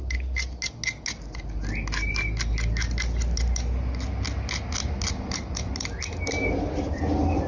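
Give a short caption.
Fast, rhythmic rasping strokes of hand abrading work on a part.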